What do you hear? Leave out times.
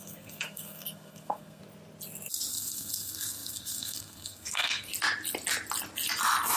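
Popping candy (Magic Pops) crackling and snapping inside an open mouth, with wet mouth sounds.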